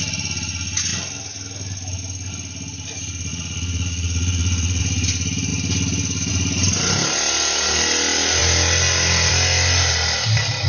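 Motorcycle engine in a homemade go-kart-style utility car, running steadily, then revved about six and a half seconds in and held higher for a few seconds before easing off near the end.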